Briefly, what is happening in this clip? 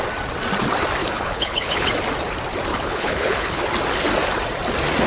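River water running steadily.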